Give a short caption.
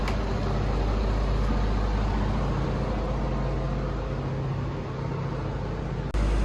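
Grumman Albatross's twin radial engines and propellers droning steadily, heard inside the cabin in flight.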